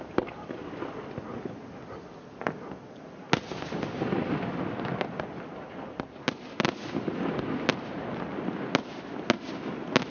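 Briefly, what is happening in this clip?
Aerial fireworks display: shells bursting in sharp bangs at irregular intervals, a few close together at times, over a continuous rumble of further bursts.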